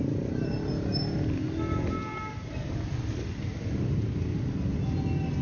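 Busy city street noise: road traffic running steadily past, with the hubbub of a crowded sidewalk.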